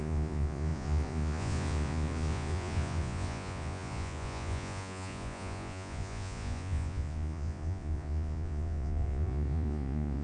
Amsterdam, Nederlands - Central station Ferry
Het Ij, Veer centraal station. Crossing the river using the ferry.